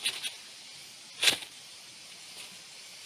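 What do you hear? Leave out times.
Steady hiss of heavy rain falling. A few sharp knocks cut through it.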